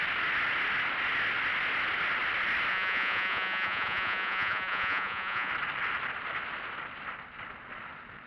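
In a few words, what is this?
vehicle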